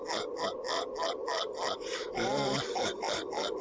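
A creature-like horror vocal effect: rapid rhythmic throaty pulses, about five a second, with a short wavering growl about two and a half seconds in, over a steady low hum.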